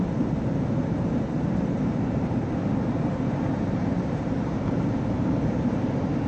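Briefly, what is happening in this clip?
Steady road and engine noise of a car driving at cruising speed, heard from inside the cabin, with a few faint clicks.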